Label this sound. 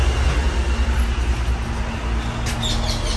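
ceiling fan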